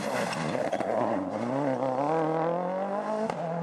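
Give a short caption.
World Rally Car engines at full throttle on a tarmac stage: a Ford Focus WRC accelerating out of a bend.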